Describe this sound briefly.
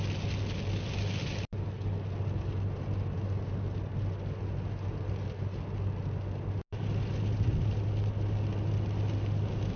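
Steady road and engine drone of a car heard from inside the cabin while driving, with a low hum under a broad hiss.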